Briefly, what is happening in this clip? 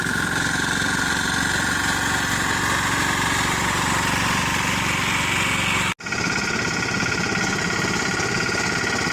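Engine of a small 'Bullet' mini tractor running steadily under load as it drives a front-mounted soybean reaper through the crop, getting gradually louder as the machine comes close.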